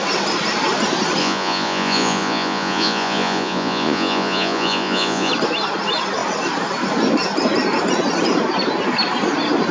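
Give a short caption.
Birds singing over a steady background rush.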